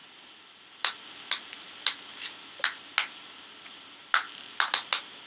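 About a dozen sharp, irregularly spaced plastic clicks from a wind-up Toothless dragon toy being wound: the clicking that comes once the spring is fully wound, which sounds broken but isn't.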